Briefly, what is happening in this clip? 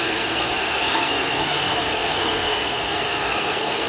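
Corded circular saw running steadily through a crosscut of the wooden 2x6 tabletop boards, the blade whining as it trims the uneven board ends flush to a pencil line.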